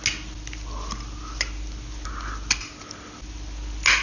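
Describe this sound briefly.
Sparse sharp clicks and taps of pliers on small wooden connecting rods and steel-wire pins as the parts are fitted onto a wooden crankshaft.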